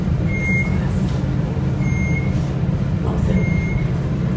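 Glass elevator car travelling with a steady low hum. A short high-pitched beep sounds three times, about a second and a half apart.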